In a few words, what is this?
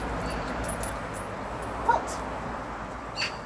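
dog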